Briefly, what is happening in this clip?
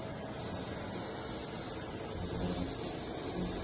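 Handheld pulsed laser cleaner buzzing steadily, with a high-pitched whine, as it ablates rust from the teeth of a large gear.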